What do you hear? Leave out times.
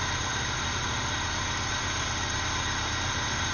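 Moskvich 2140's UZAM-412 inline-four engine idling steadily, its carburettor idle mixture just screwed leaner to cure an over-rich idle.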